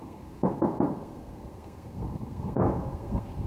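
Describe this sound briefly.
Aerial firework shells bursting far off.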